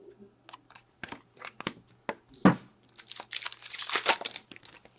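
A trading-card pack wrapper is faintly crinkled and torn open, with scattered clicks of cards being handled and one sharper click a little before the middle. The longest crinkling tear comes just past halfway.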